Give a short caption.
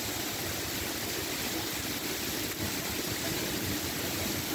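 Heavy rain pouring steadily, a dense even hiss.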